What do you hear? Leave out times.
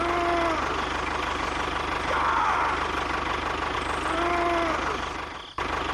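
A tractor-type engine running steadily at idle with a regular knocking beat.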